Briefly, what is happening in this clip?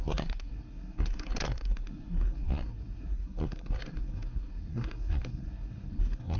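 Car driving at night, heard from inside the cabin: a loud, steady low road rumble with frequent irregular knocks and clicks.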